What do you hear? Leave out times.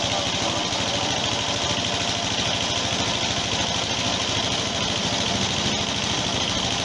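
Single-cylinder diesel engine running steadily, belt-driving a piston air compressor mounted on its air receiver tank; a rapid, even engine beat with no change in speed.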